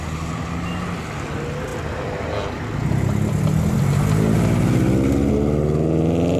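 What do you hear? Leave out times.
Tuned cars pulling away on a wet road one after another, engines revving up hard in two rising accelerations, over a steady hiss.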